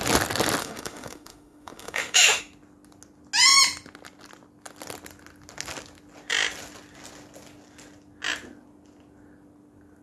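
Plastic zip-lock bag of pellets crinkling at first, then quaker parrots (monk parakeets) giving several short squawks and chirps, one with a quick wavering rise and fall about three and a half seconds in.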